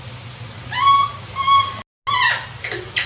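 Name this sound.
monkey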